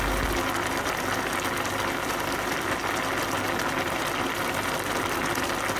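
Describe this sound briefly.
Pot of instant ramen soup simmering on the stove after the soup base has gone in: a faint, steady bubbling hiss with fine crackles.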